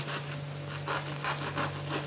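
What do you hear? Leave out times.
Knife sawing through the crust of a round of matlouh (Algerian flour flatbread), a series of short rasping strokes.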